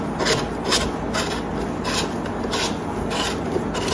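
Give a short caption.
Hands twisting a metal broom handle to screw its sections together.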